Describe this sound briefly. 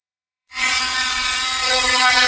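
Handheld rotary tool running with a steady whine as its bit sands and shapes a carved wooden lure body.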